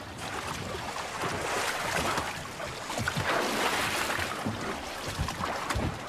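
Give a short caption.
A man being hauled aboard a wooden fishing boat.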